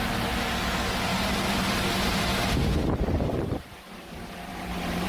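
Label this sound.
machine hum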